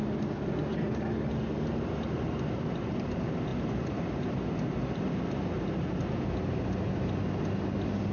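Car engine running steadily as the car drives slowly through flooded street water, heard from inside the cabin, with water rushing and splashing against the car. The engine hum grows louder near the end.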